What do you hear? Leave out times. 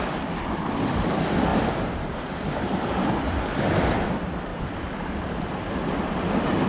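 Small waves breaking and washing up a sandy shore.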